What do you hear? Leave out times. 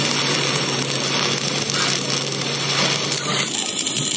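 Stick (arc) welding on the steel of an excavator bucket: the electrode's arc crackling and sizzling steadily as a bead is laid.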